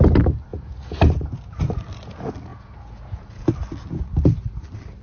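A heavy replica championship belt with metal side plates being flipped over and set down by hand: a run of knocks and thumps, loudest in the first second and a half, then softer knocks every second or so.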